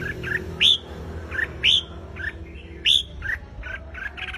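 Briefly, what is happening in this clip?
Red-whiskered bulbul singing.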